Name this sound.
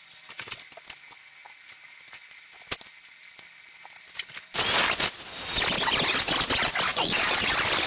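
rotary tool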